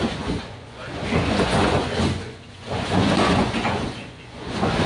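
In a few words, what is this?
footsteps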